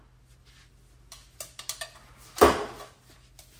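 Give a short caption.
Desk drawers being opened and shut and rummaged through during a search for a cotton ball: a scatter of knocks, clicks and rustles.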